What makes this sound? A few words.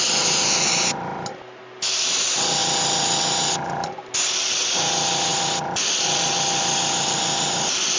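aerosol spray can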